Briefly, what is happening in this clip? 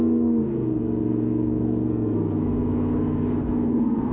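Ram 1500's 5.7 Hemi V8 through a Borla S-Type cat-back exhaust. It runs at a steady note.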